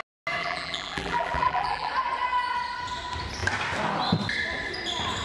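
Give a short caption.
Indoor handball play in a reverberant sports hall: a handball bouncing, sports shoes squeaking on the hall floor, and players calling out.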